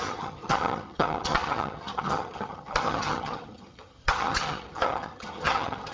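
Wiss hand snips cutting across a vented soffit panel: a run of rasping cuts, each closing of the blades ending in a sharp snap, about ten snaps at uneven spacing.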